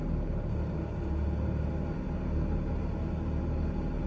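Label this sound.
boat engine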